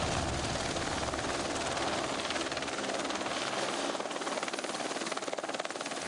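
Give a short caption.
Turbine helicopter, a Eurocopter AS350 type, hovering and settling to land, an even rotor and turbine noise.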